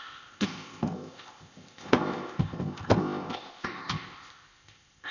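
A person falling and scrambling on a wooden floor: several sharp thuds and knocks, with scuffling and rustling between them.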